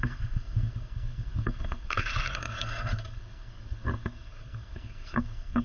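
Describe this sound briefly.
Shichon puppy rolling and scrambling in grass close to the microphone: rustling and small scratching sounds over a steady low wind rumble.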